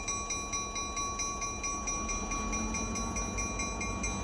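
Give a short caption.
East Penn Railroad GP9R diesel-electric locomotive running as it moves over a grade crossing.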